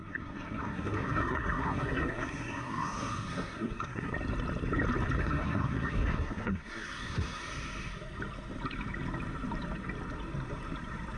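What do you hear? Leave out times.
Scuba breathing through a regulator underwater.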